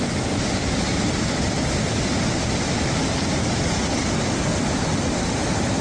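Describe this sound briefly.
A flood-swollen, muddy river rushing fast over rocks and rapids: a steady roar of water.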